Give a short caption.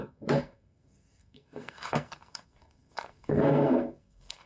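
Brown kraft wrapping paper rustling and crinkling as it is handled and folded, in irregular bursts, with a few short sharp knocks.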